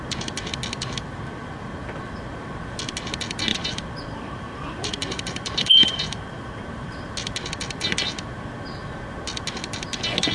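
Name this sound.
makeup brush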